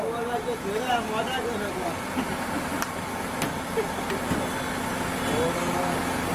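Voices talking at times over a steady background of traffic and engine hum.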